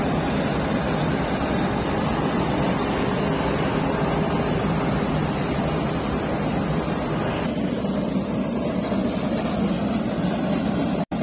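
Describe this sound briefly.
A Preet tracked combine harvester running steadily under load while cutting soybean: a continuous engine drone with the clatter of the cutter and threshing machinery.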